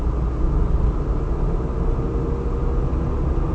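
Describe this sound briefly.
A car driving at a steady speed, heard from inside the cabin: a steady low rumble of tyres on the road and engine drone, with a faint whine that shifts slowly in pitch.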